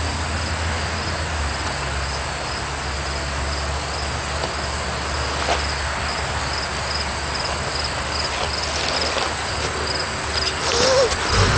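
Crickets chirping in a steady, regular pulsed rhythm over a background hiss, with camera handling rustles toward the end and one sharp click just before the end.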